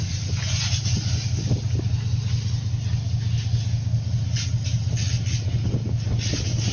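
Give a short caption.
Steady low rumble of a ship's machinery, with the hiss of a fire-hose water jet spraying against the deck and bulkhead coming and going over it.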